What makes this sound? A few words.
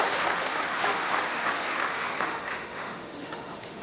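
audience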